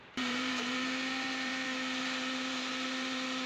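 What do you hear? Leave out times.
Electric mixer grinder (Magic brand) running.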